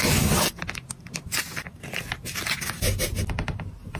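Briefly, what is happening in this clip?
Metal palette knife and flat brush scraping and spreading gritty salt-and-sand acrylic paste over a palette and a canvas. The strokes are irregular and rasping, one after another.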